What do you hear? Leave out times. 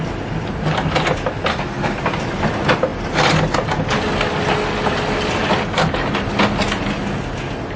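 Epson EcoTank ET-8550 inkjet printer restarting itself after a firmware update, its mechanism giving irregular clicks and clunks as it initialises.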